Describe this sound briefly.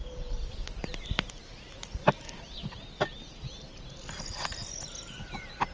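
Birds chirping in the background.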